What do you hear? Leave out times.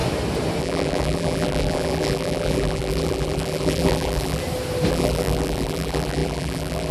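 Hankyu 8300-series electric train heard from inside the car: a steady running rumble with wheel clatter under the motors' whine, which falls slowly in pitch as the train slows.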